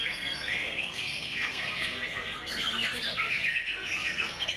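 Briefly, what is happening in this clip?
Several caged white-rumped shamas singing at once: a dense, unbroken tangle of varied whistles and chirps.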